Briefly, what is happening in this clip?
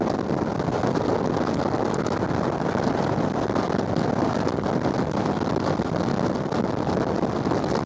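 Steady rushing noise of a steam-hauled train on the move, heard from inside a coach, with wind buffeting the microphone.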